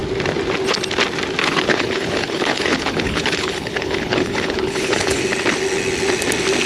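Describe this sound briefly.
Gravel bike rolling along a gravel track: the tyres crackle over loose stones, with scattered clicks and a steady hum underneath.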